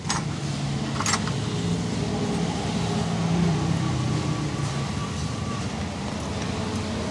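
Steel hand tools clinking in a metal toolbox tray, twice near the start and once more sharply at the end, over a steady background hum of running vehicle engines.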